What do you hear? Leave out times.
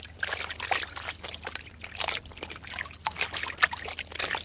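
Wet dyed cloth being lifted and rinsed in a steel basin of water, with water pouring and dripping off it and sloshing in irregular bursts.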